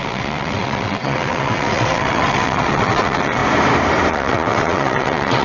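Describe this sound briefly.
CAF Urbos tram approaching and passing close by.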